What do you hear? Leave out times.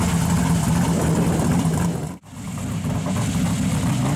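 The lifted Toyota pickup's V8, said to be an all-aluminum 427 small-block, running at a steady pitch.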